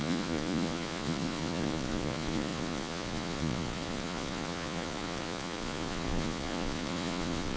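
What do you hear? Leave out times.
Steady heavy rain with rolls of thunder.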